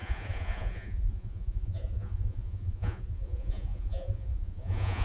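A person's long, slow breath at the start and another near the end, over a steady low hum, with a single sharp click about three seconds in.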